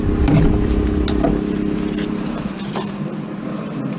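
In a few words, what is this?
pliers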